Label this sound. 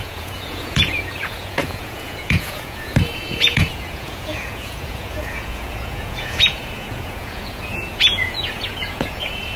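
knocking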